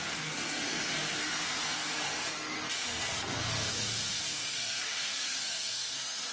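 CNC plasma cutter torch, fed by a Hypertherm power source, cutting sheet metal: a loud, steady hiss of the plasma arc and cutting gas. It drops briefly about two and a half seconds in, with a sharp click, then comes back.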